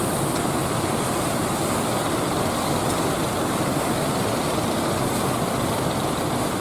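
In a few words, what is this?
ocean waves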